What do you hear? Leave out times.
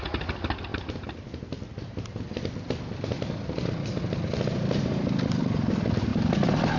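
Trial motorcycle engines blipping and revving up and down as riders pick their way over rocks and roots, with the sound changing abruptly at the cuts between clips.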